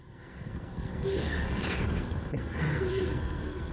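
Low rumble of a CNG garbage truck's engine as the truck drives off at a distance, rising from near silence about half a second in. A breathy whoop is heard between one and two seconds in, and a sharp click comes a little later.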